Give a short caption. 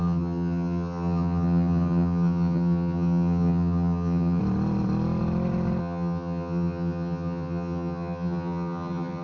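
1978 Johnson 115 hp Sea Horse V4 two-stroke outboard running with the cowling off.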